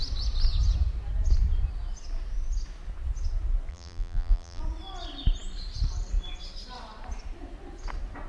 Piazza Antonio Gramsci, Serra De Conti AN, Italia - Ambience at lunch time
At lunch time, people talking in the square, birds, ambience.
Recorded with a Zoom H1n.
Serra De Conti AN, Italy, 26 May 2018